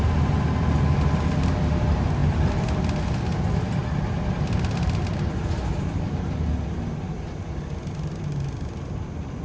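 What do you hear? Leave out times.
Inside a moving Scania L94UB single-deck bus: its rear-mounted diesel engine drones steadily under the tyre and road noise, with brief rattles from the cabin now and then.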